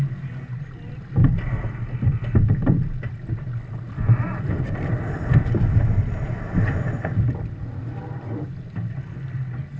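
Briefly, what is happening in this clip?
Water rushing along the hull of a Viper sportboat under sail, with wind buffeting the deck-mounted camera's microphone.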